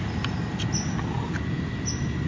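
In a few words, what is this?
animal call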